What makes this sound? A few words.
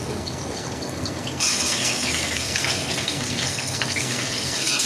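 frying food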